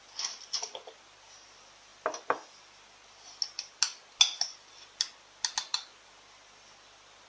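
Light clicks and clinks of kitchenware being handled, in short clusters, as a ceramic salt jar is picked up and tipped.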